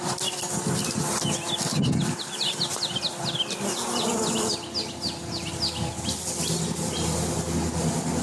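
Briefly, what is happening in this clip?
Honey bees buzzing at the hive entrance: a steady hum whose pitch wavers as bees fly close past.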